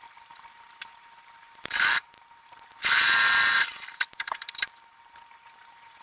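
Electric sewing machine running in two short bursts of stitching, a brief one about one and a half seconds in and a longer one of nearly a second just after, with small handling clicks around them.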